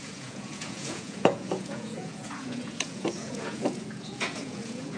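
Scattered light clicks and clatter of small hard objects being handled, over a steady low room hum.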